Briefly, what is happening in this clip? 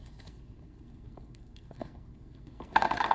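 A few light clicks.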